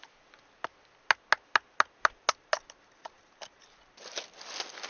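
Kindling being split from wood with sharp knocks: a couple of single knocks, then a quick run of about four taps a second, followed by a short rustle near the end.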